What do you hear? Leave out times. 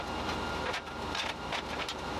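Workshop noise: many sharp knocks and rattles over a steady mechanical hum, which drops away briefly a few times.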